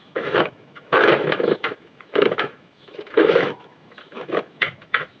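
Hands handling yarn and the plastic needle hooks of a Sentro 48 circular knitting machine: a series of short scrapes and clicks of plastic and yarn, each separated by a brief pause.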